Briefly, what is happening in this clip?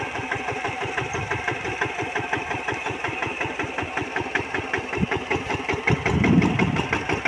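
Single-cylinder diesel engine of a two-wheel power tiller running with a rapid, steady chugging beat as it is driven on cage wheels into a flooded paddy.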